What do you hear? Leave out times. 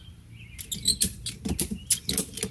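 Ratchet strap being worked tight around a stacked beehive.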